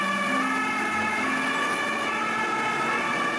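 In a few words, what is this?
fire engine siren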